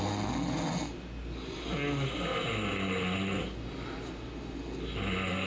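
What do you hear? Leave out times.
A sleeping person snoring.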